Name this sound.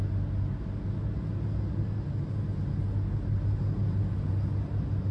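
vehicle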